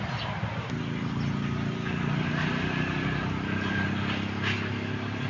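A low, steady engine hum comes in about a second in and keeps running.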